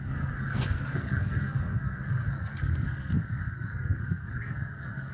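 Birds chattering and calling continuously, many small chirps running together, over a steady low rumble.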